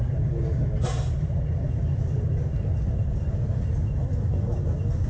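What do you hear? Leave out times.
Wind buffeting the microphone outdoors: a steady, loud low rumble.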